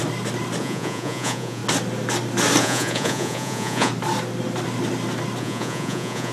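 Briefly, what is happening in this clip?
HP inkjet printer printing, running with a steady hum as the sheets feed out. Now and then there are sharp paper rustles and clicks as a cat paws at the emerging pages.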